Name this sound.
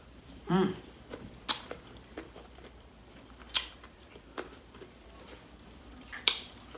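eating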